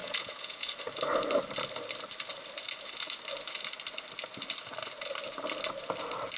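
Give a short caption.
Underwater ambience picked up by a diving camera: a steady dense crackle of tiny clicks, with a few louder muffled surges.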